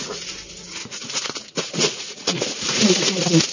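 Plastic bubble wrap around a cardboard parcel being cut and pulled open, with crinkling and rustling and many small sharp clicks.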